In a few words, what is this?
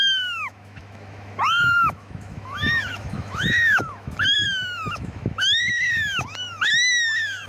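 kitten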